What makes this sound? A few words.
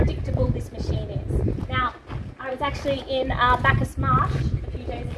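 speech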